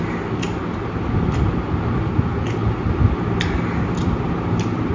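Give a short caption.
Close-up eating sounds of a man eating rice and dry fish by hand.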